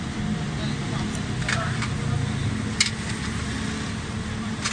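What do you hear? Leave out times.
Steady low drone of motor vehicles running.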